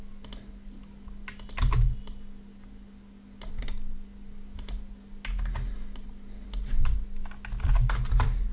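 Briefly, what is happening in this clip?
Computer keyboard keystrokes and mouse clicks coming irregularly, several with a dull thump, over a steady low hum.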